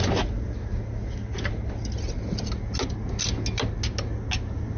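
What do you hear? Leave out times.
Oil dipstick being pulled from its tube in a 2009–2014 Nissan Murano's engine bay: light scraping and handling noises.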